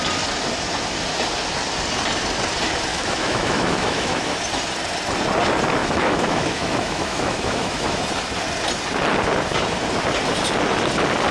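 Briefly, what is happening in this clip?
Rail running noise of a moving train heard from an open carriage window: a steady rumble of wheels on track.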